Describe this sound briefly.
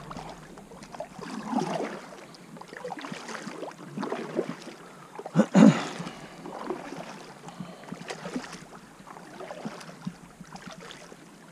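Kayak paddle blades dipping and pulling through calm water in a steady paddling rhythm, each stroke a soft splash and trickle.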